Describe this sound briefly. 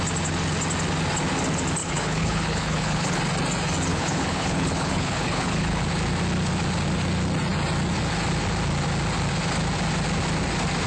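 A 1989 Nissan Sentra's 1.3-litre four-cylinder engine idling steadily, heard close up in the open engine bay.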